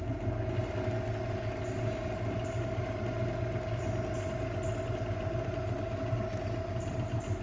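Small tour boat's motor running steadily: a low, even hum with a constant higher tone above it.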